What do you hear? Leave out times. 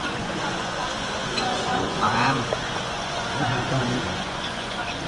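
Restaurant dining-room background noise: a steady hiss-like hubbub with a few faint clicks of tableware.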